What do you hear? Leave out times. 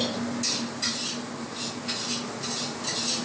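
Stainless-steel bowls clinking and knocking as raw marinated chicken strips are handled and moved between them.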